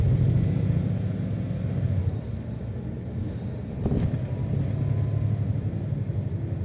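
Caterpillar C13 diesel engine of a NABI 40-ft transit bus heard from on board, running loud under power, then easing off about two seconds in. A brief knock comes about three and a half seconds in, and the engine runs on more quietly.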